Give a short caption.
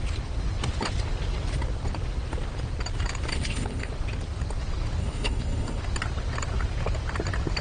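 Small metal parts and hand tools handled on a workbench.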